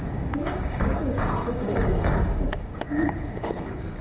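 Children's taekwondo sparring: light taps of bare feet and blows on foam mats, with two sharp cracks about a third of a second apart near the end. Faint voices in the background.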